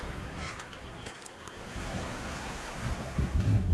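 Wind buffeting the microphone: a low rumble that gusts stronger near the end, over a steady faint hiss.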